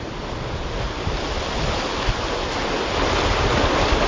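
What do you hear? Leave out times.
Ocean surf breaking and washing over lava rocks at the shoreline, a continuous rushing that grows steadily louder.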